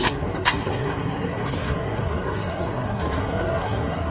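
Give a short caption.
Domestic geese giving short honks at irregular intervals, a few at a time, over a steady background hiss.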